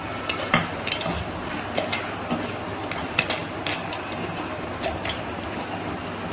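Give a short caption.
Fried small onions, garlic and dried red chillies tipped from a pan into a stainless steel mixer-grinder jar: scattered light clinks and taps as the pieces land on the steel, over a low steady hiss.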